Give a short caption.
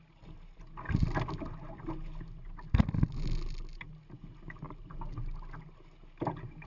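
Red canoe moving down a shallow river, water splashing and lapping against its hull.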